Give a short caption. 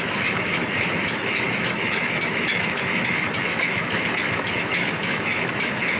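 Pillar drill running with its twist bit cutting into a toothed steel bar: a steady, loud metal-cutting noise as the bit bores through the steel.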